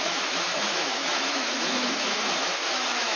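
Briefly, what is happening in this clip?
Waterfall splashing steadily as a thin column of water drops through a hole in a rock overhang into a shallow pool. It makes an even, unbroken hiss. Faint voices of people chatting sit underneath.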